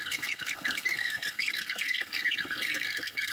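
Birds chirping: a dense run of many short, high calls in quick succession that starts and stops abruptly.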